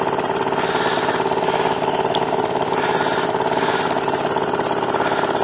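An engine running steadily at idle, an even, unchanging hum.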